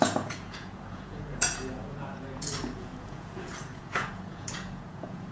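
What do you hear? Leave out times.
A spoon clinking and scraping against a metal can in short, irregular clicks while baking soda is scooped out of it.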